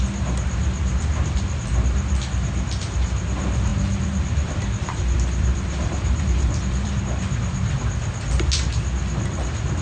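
A cricket trilling steadily in a high, pulsing tone over light rain, with scattered drops tapping and one louder tap about three-quarters of the way through.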